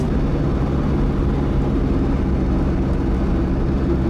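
Steady drone of a vehicle's engine and road noise while driving, with a steady higher hum joining near the end.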